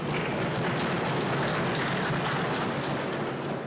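Applause from a room of people: a dense, steady clapping that swells up just after the start and dies away near the end, greeting a welcome.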